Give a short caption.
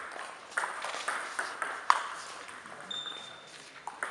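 Table tennis ball clicking off rackets and the table in quick irregular hits during a rally.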